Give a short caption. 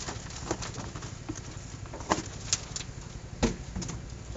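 Potting soil and root clumps pattering and knocking onto a wire mesh screen as pot-grown peanut plants are shaken out, with leaves rustling. The knocks are irregular.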